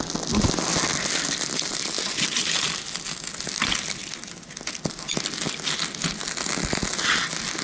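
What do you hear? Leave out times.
Birch-bark tinder burning with faint, scattered crackles, while thin dry twigs rustle and click as they are laid over the flame.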